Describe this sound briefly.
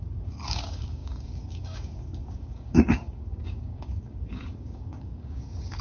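Biting into and chewing a crunchy rolled chicken taco (flauta): several crisp crunches.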